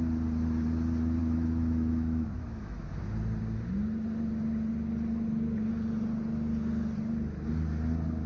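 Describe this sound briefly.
Sea-Doo personal watercraft engine running, its pitch sagging and picking up again several times as the throttle is eased and reopened. It settles lower and quieter for a stretch.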